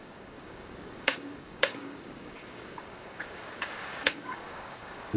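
Computer mouse clicking a few times, single sharp clicks with fainter ticks between them, over quiet room tone.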